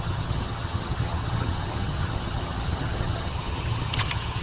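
Outdoor ambience: a steady high-pitched insect drone over a low rumble, with two sharp clicks just after four seconds in.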